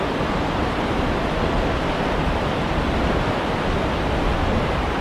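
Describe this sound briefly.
A fast mountain river rushing over boulders: a steady roar of white water, with now and then a low buffeting of wind on the microphone.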